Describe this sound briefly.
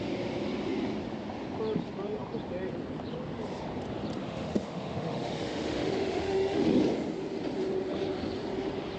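Steady rushing noise with a low rumble while a magnet-fishing magnet on a wet rope is thrown into the river and hauled back, water spraying off the line.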